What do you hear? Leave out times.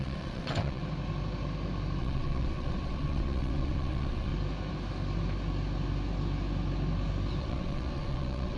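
Diesel engine of a backhoe loader or tractor running steadily, with a few short sharp knocks.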